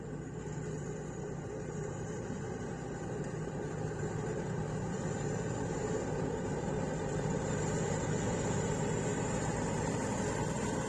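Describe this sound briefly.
Scag Turf Tiger zero-turn mower's Caterpillar diesel engine running steadily under load with the cutting deck engaged, mowing tall grass.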